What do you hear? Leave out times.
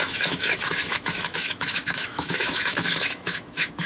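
Plastic spatula stirring and scraping dry, crumbly cookie dough mix around a plastic bowl: a fast, irregular run of soft scratchy scrapes and small clicks. The mix is still crumbly because it has very little water in it.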